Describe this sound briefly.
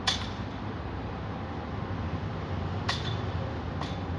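A few sharp metallic clinks over a steady background hiss.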